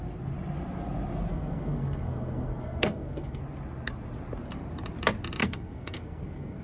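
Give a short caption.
A metal spoon clinking and scraping against a glass baking dish while ceviche is stirred.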